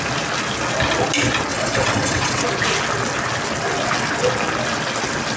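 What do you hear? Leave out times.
Metal spoon clinking against a china plate and the rim of a stainless steel pan as shrimp are scooped and stirred into a coconut-milk vegetable stew. The clinks are sharp and scattered.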